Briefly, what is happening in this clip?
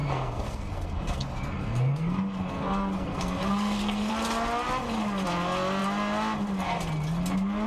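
Rally car engine heard from inside the cabin, held at high revs, with the revs dropping sharply and climbing back again several times.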